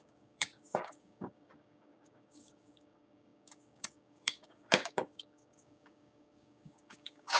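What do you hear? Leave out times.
Felt-tip markers scratching softly on paper in short strokes.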